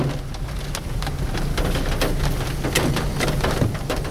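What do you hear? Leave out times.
Car driving slowly, heard from inside the cabin: a steady low rumble of engine and tyres with many scattered sharp clicks and crackles.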